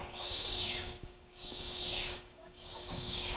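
A person making a soft 'shh' shushing sound three times, about 1.3 seconds apart.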